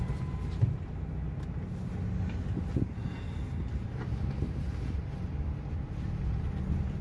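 Cabin noise inside a Toyota HiAce Premio shuttle van driving off through town: a steady low rumble of its diesel engine and tyres, with a couple of faint knocks.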